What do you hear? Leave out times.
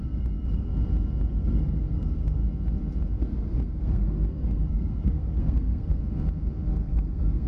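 Cabin noise of a Boeing 737-400 climbing just after take-off, its CFM56-3 turbofans at climb power: a steady, loud, low rumble with faint steady whining tones above it, heard from inside the cabin.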